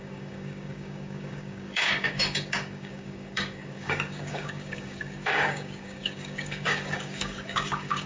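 Metal spoon stirring milk and Turkish coffee in a small ceramic bowl, clinking against the bowl's sides. A few sharp clinks start about two seconds in, followed by lighter, irregular taps.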